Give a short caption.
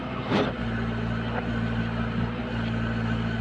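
JCB 3DX backhoe loader's diesel engine running steadily as the backhoe arm digs, with about five short sharp knocks scattered through.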